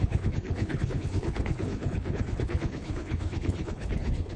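Cat purring loudly close to the microphone: a fast, even rumble that keeps up a steady rhythm.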